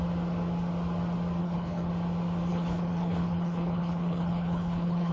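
A steady low hum with one constant tone, over a faint even hiss; nothing else stands out.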